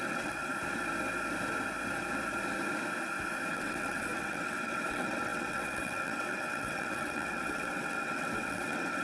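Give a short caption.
Outdoor propane burner running steadily, a constant rushing hiss with a faint steady high tone in it, as it heats a carbon steel wok for seasoning.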